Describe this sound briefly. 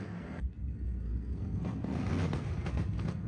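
Pickup truck engine and exhaust running while driving slowly, a steady low rumble with some revving.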